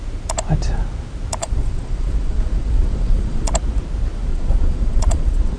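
Computer mouse button clicked in quick double-clicks: five pairs of short, sharp clicks spread irregularly over a few seconds, over a faint low room hum.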